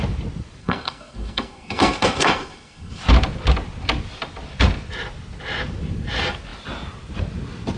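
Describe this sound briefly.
Newly fitted wooden plank door on iron strap hinges being moved in its frame: a series of irregular knocks, bumps and clicks.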